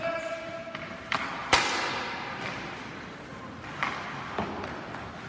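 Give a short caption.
Ice hockey pucks cracking off sticks, goalie pads and the boards as shots are taken on a goalie, over the scrape of skate blades on the ice. The knocks come irregularly.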